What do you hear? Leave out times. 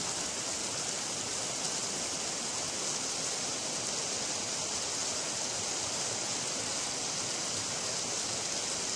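Water of a small waterfall falling and splashing, an even, unbroken rush of noise.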